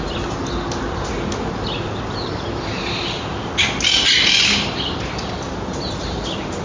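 Monk parakeets calling: faint scattered chirps, and one louder harsh squawk about three and a half seconds in, lasting about a second.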